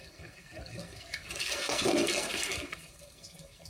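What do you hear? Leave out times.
Toilet flushing a pair of boxer briefs down.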